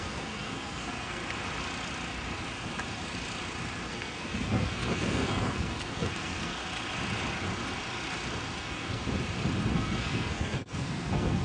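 Steady outdoor background noise with low, irregular rumbling from wind gusting on the microphone, swelling about four and a half seconds in and again near the end, and cutting out briefly just before the end.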